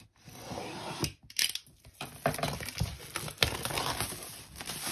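A snap-off utility knife slits the clear plastic shrink-wrap along the edge of a cardboard box. The film is then torn and peeled away, crinkling, with several sharp crackles.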